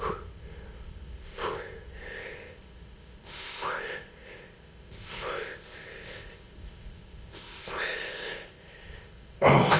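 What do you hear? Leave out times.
A man breathing hard through a resistance-band arm exercise.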